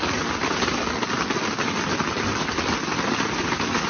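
Heavy rain falling on the fabric of an ice-fishing shelter, a steady even hiss with no let-up.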